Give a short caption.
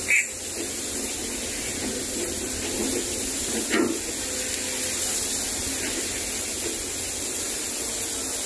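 Steady hissing outdoor background noise.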